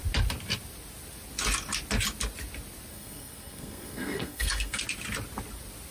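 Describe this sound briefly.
Plastic Transformers action figures handled and set down on a tabletop: scattered light clicks and taps of hard plastic.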